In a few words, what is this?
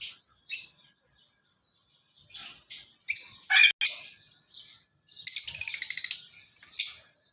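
lovebird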